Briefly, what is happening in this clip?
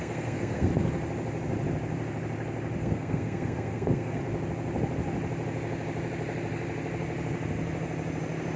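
A ship's engine runs with a steady low hum under wind noise on the microphone, heard from on board.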